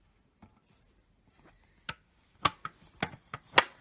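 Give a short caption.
Handling noise of a plastic ceiling speaker strobe housing being picked up and turned over: scattered clicks and knocks.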